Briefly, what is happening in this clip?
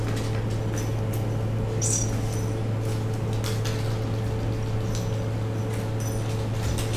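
Kittens playing on a hardwood floor: scattered light taps and clicks from paws and a swishing feather wand toy, over a steady low hum.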